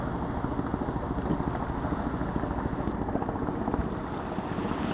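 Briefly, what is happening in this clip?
Boat engine running steadily, with wind noise on the microphone.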